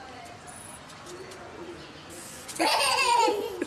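A small child laughing loudly, breaking out about three seconds in, over faint voices in the background.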